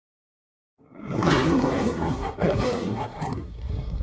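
The MGM logo's lion roaring: silence, then about a second in a loud roar that breaks briefly and roars again.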